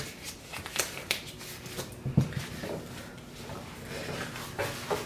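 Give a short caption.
Scattered light rustling and clicks, as of small objects being handled.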